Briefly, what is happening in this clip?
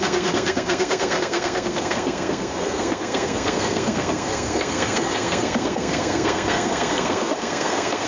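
Two-foot-gauge steam locomotive No. 10 running along the track.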